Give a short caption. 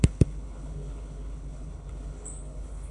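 Five sharp clicks over a low steady hum.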